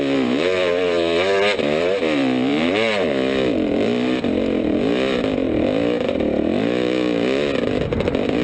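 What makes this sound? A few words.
dirt bike engine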